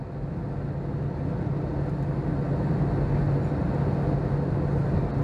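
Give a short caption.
Cabin noise of an Airbus A321-211 on descent: a steady drone of its CFM56-5B engines and the airflow past the fuselage, with a low hum underneath.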